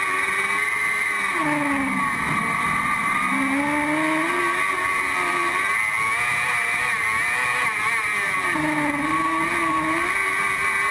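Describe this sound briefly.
Autocross car's engine heard from inside the cockpit at race pace, its pitch climbing and dropping again and again as the driver accelerates and lifts through the corners of a dirt track. A steady hiss runs underneath.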